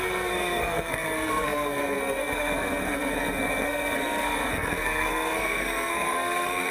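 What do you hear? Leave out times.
F1000 formula car's 1000 cc motorcycle engine running at high revs on the track, heard onboard, shifting up through the gears.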